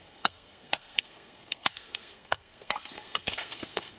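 A wooden baton striking the spine of a Battle Horse Knives Battlelore fixed-blade knife to split a stick lengthwise: sharp, dry knocks at irregular spacing, about two a second, with a quicker run of cracks near the end.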